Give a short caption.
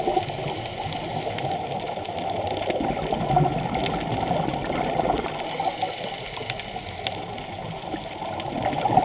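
Scuba diver's exhaled bubbles from the regulator, heard underwater.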